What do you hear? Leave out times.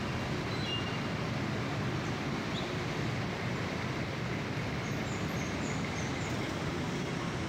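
Steady low rumble of distant vehicles.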